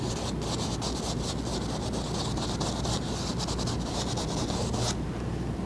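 Paintbrush scrubbing oil paint onto a stretched canvas: rapid back-and-forth strokes with a scratchy hiss that stop suddenly about five seconds in.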